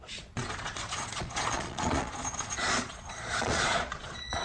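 Metal screws and a hex key clicking and rattling as a large woofer is fitted into a wooden subwoofer cabinet, with a few sharper knocks. Near the end a cordless drill starts running steadily, driving a woofer mounting screw.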